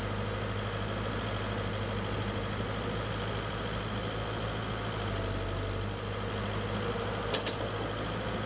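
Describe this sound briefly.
Volvo BL70 backhoe's 4-litre four-cylinder diesel engine running steadily.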